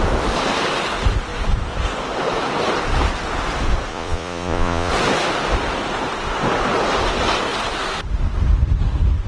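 Sea water rushing past a sailing yacht under sail at about seven knots, coming in surges, with wind buffeting the microphone. A little past eight seconds the water hiss drops away and the low wind rumble takes over.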